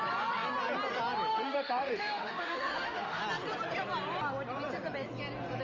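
A crowd of many people talking at once at close range, their overlapping men's, women's and children's voices forming a steady chatter in which no single speaker stands out.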